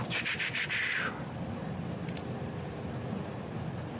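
A scratchy rub lasting about a second near the start, then a faint double click about two seconds in from a computer mouse selecting an item. The rest is low room hum.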